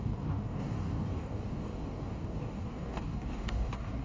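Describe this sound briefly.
Airliner cabin noise during the landing: a loud, steady low rumble of the jet engines and the aircraft moving along the runway.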